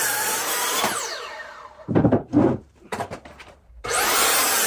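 A Ridgid sliding miter saw crosscuts a poplar 2x8. The saw runs through the cut, then winds down with a falling whine about a second in. A few knocks follow, and the saw starts again near the end for the next cut.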